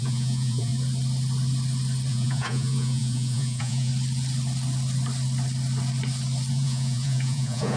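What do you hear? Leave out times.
Sliced bitter gourd sizzling as it sautés in oil in a wok, with occasional clicks and scrapes of stirring and a steady low hum underneath.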